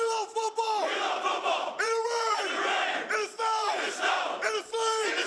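A team of football players shouting a chant together in a locker room, loud group yelling in short repeated phrases with brief gaps between them.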